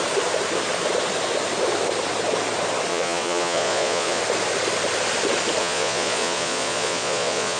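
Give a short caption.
Small rocky woodland stream rushing over shallow rapids, a steady flow of water.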